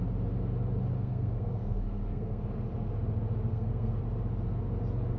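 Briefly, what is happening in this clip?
Mercedes-Benz Citaro 2G Euro 6 city bus's diesel engine, heard from inside the passenger cabin.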